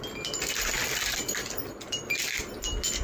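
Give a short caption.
Small brass bells on a beaded wall hanging jingling and tinkling irregularly as it is handled and untangled, with light clicks of beads among the rings.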